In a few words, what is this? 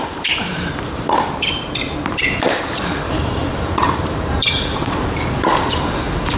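tennis ball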